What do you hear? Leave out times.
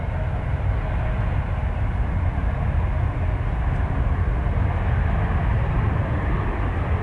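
Jet airliner taking off, its engines at takeoff thrust making a loud, steady low rumble with a faint whine above it.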